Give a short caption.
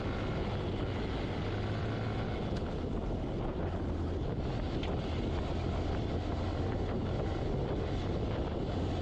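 Motorcycle engine running steadily on a trail ride, its note strengthening and easing at times, with wind buffeting the microphone.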